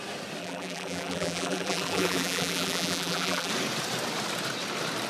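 S gauge model freight train's cars rolling along metal track, a steady rumble of wheels that grows louder about one and a half seconds in as the cars pass close by.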